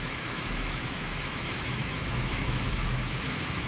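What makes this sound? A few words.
bird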